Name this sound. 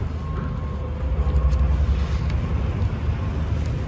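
road traffic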